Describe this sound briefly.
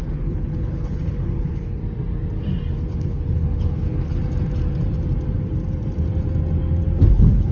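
Car driving, heard from inside the cabin: a steady low rumble of tyres and engine.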